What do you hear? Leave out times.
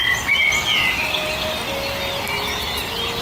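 Songbirds singing faintly: short warbling phrases and runs of one high note repeated quickly, over a steady low outdoor hum.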